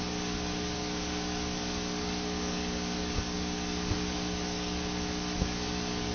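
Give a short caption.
Steady electrical mains hum picked up by a sewer inspection camera system's recording, with a dozen or so short clicks scattered irregularly through it.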